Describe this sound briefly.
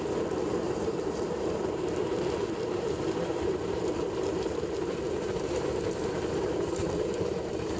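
Waste-oil burner built from a fire-extinguisher bottle, fed by a bouncy-castle blower, running with a steady, loud rushing hum of fan and flame. It is burning with a bit too much oil and running wet.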